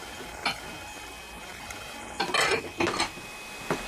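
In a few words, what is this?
drill press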